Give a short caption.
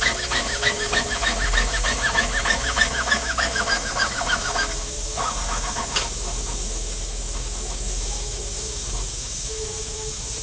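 Jeweler's saw cutting a pendant from thin metal sheet, the blade rasping and squeaking on each quick back-and-forth stroke.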